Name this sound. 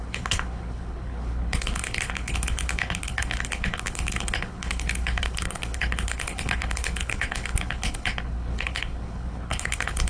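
mechanical keyboard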